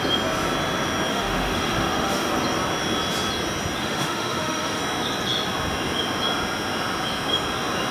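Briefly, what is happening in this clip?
Steady running noise of a JR West electric commuter train standing at the platform: its air-conditioning and electrical equipment give an even hum with a faint, constant high whine.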